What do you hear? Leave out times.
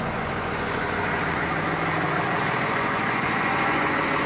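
Cummins diesel engine of a 2002 Blue Bird transit bus idling steadily.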